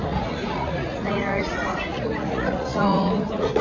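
Indistinct chatter of several voices in a busy restaurant dining room.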